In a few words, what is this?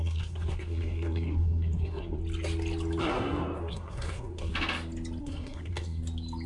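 pouring water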